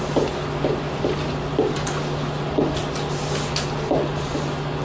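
Marker writing on a whiteboard: a string of short squeaks and taps, one stroke about every half second, over a steady low hum.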